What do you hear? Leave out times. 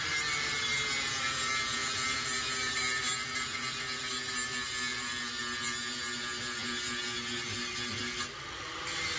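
Handheld angle grinder grinding a curved steel band, the motor's whine wavering up and down in pitch as the load on the disc changes, with several short dips in loudness.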